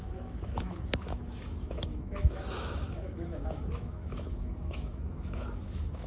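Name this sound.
crickets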